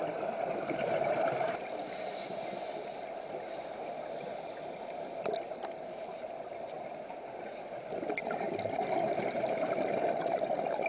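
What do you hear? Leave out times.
Muffled underwater sound of a scuba dive.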